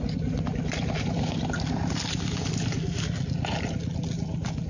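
A steady low hum runs throughout, with short crackles and clicks of dry leaves and soil being poked and handled by metal tongs.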